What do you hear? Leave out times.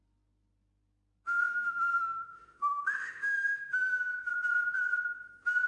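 A person whistling a tune in four phrases with short pauses between them; the notes step up and down within a narrow range.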